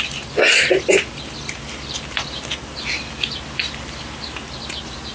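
A chicken clucking, a quick run of three or so short calls about half a second in, followed by a few faint scattered clicks.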